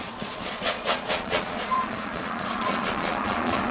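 Number eight paintbrush scrubbing paint onto a toothy canvas in cross-hatching strokes: short scratchy rubs, about four a second at first, then a steadier brushing.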